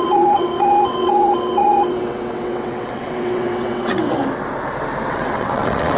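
Level crossing E2S alarm sounding a two-tone alternating beep about twice a second, stopping about two seconds in. Under it the SPX half-barrier's drive hums steadily as the boom rises, winding down with a short falling tone near four and a half seconds in. The sound then cuts off abruptly near the end.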